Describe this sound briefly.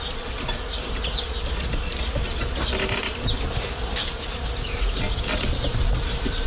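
Outdoor ambience with insects buzzing, and light clicks and scrapes of wire being wrapped around a wooden handle.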